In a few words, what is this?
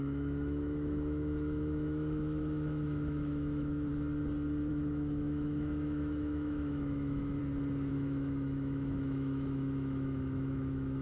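outboard motor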